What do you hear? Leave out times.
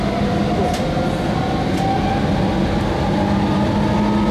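Copenhagen Metro driverless train running through a tunnel, heard from inside the car.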